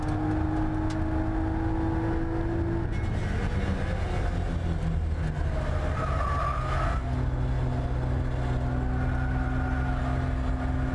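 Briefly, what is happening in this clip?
Nissan Skyline R33 GT-R's twin-turbo RB26 straight-six, fitted with GT-SS turbos, heard from inside the cabin under hard acceleration. The revs climb and drop back at each gear change.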